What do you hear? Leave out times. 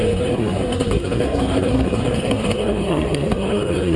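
KTM 200 EXC two-stroke single-cylinder engine running under a rider, its pitch rising and falling over and over as it revs up and eases off through the gears.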